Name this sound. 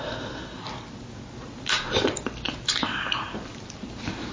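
crab shell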